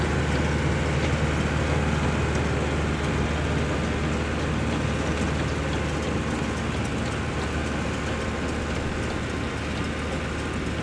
Tractor y empacadora operando en un campo a las afueras de Cerezales del Condado.
León, Spain